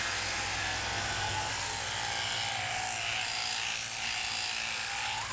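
Machine sheep-shearing handpiece running steadily as its comb and cutter clip through the fleece: a constant high-pitched hiss with a low hum beneath it.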